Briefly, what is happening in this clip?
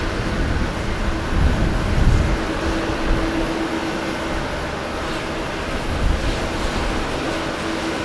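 Boeing 777-300ER's GE90 turbofan engines at takeoff power during the takeoff roll: a steady rumble with a humming engine tone.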